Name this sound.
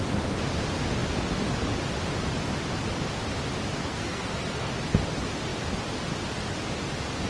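noise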